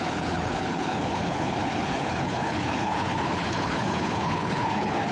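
Heavy diesel machinery running: a Kalmar reach stacker holding a container aloft and a Hino FG truck pulling forward beneath it. A whine rises and then falls back about two and a half to four and a half seconds in.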